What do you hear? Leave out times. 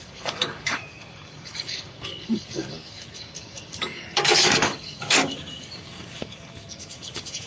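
Steel spanners working on a tractor's hydraulic lift control linkage: scattered metallic clinks and knocks.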